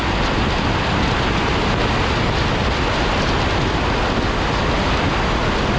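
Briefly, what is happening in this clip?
Car driving on wet roads in the rain: a steady low rumble and the hiss of tyres on water, with wind noise.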